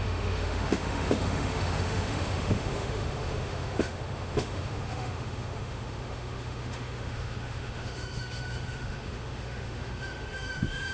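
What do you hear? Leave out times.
Diesel railcar engines running at a station.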